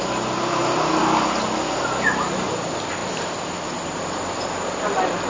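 Paper wasps buzzing faintly at their comb, a steady low hum that swells about a second in, with one short sharp sound near the middle.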